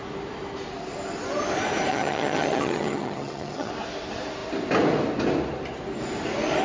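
Car body-shop assembly line machinery: a steady machine hum, with two swelling whirring passes carrying a high whine that rises and falls, about one and a half and six and a half seconds in, and a sudden loud burst about four and a half seconds in.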